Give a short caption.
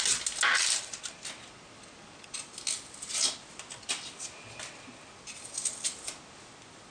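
Dry, papery onion skins crackling and rustling as an onion is peeled with a knife.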